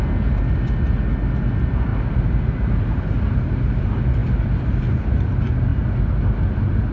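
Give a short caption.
Interior noise of an E2 series Shinkansen running at speed.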